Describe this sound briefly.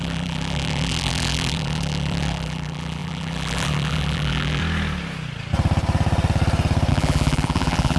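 Off-road go-kart's small engine running and revving up and down as it drives a dirt trail, its pitch rising and falling. It grows fainter as the kart moves off.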